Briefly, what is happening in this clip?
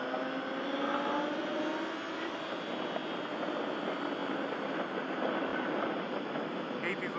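Motorcycle engine pulling steadily as the bike accelerates.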